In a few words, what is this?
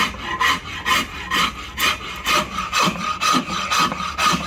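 wood file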